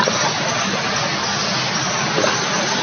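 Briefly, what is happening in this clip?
Forest ambience.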